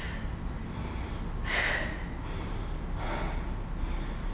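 A woman breathing out sharply twice, about a second and a half apart, with the effort of a seated twisting arm exercise.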